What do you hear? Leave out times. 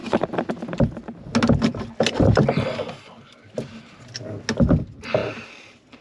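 Irregular knocks and clunks of hands and tools working on metal and wood inside a boat's hull.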